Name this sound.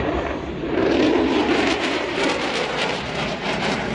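jet engine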